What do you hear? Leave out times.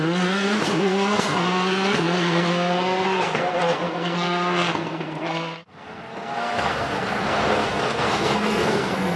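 Rally cars at full throttle, one after another, engines revving hard and climbing in pitch through quick upshifts.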